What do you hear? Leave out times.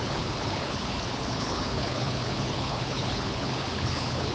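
Steady background hiss with a faint low hum, no sound events standing out.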